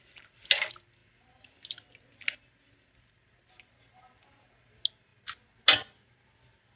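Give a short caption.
A pot of mutton stock with rice just added, bubbling on the boil.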